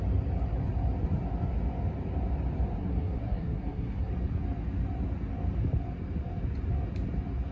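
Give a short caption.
JR East E653 series electric train running through a station.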